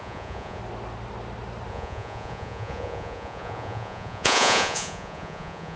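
A single shot from a Smith & Wesson .38 revolver, firing lead-bulleted target rounds, about four seconds in. The report is sharp and loud and rings on for about half a second.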